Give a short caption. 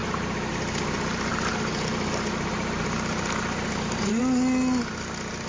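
Boat engine idling steadily.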